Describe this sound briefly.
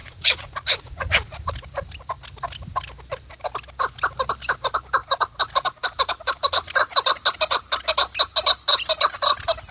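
Chukar partridge calling: a long, rapid series of clucking 'chuk' notes.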